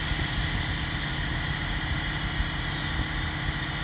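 Diesel engine of a boom crane running steadily while it lifts and turns a large cedar log, with a brief hiss right at the start and another about three seconds in.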